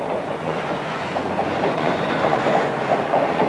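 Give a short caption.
Train passing close by, its wheels clattering rapidly over the rails.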